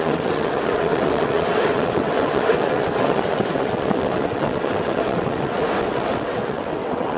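Steady wind rush on the microphone with rolling road noise from the moving camera.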